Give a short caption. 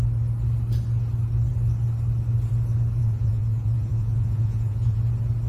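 Steady low rumbling hum with no speech, unchanging throughout.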